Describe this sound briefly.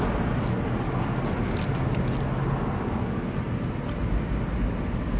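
Outdoor traffic noise, a steady low rumble.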